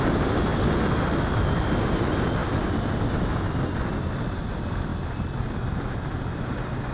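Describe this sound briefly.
Wind rushing hard over the microphone of a camera mounted on a moving motorcycle, with the motorcycle's engine and tyre noise underneath.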